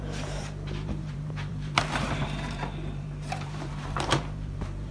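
Handling noise of a phone held in the hand: scrapes and sharp taps of fingers against the phone, over a low steady hum.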